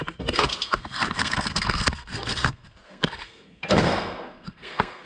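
Workshop items being handled and moved, scraping and rattling with many small knocks for about three seconds, then one loud thump about three and a half seconds in that dies away.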